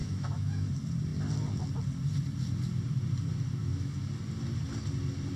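A steady low engine drone is the loudest sound, with a few clucks from backyard chickens over it.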